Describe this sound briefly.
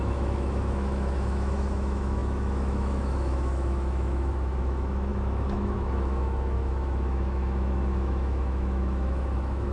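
Excavator's diesel engine running steadily under load, heard from inside the cab as the hydraulics work the bucket digging a trench, with a deep hum and an engine note that swells and eases with the digging.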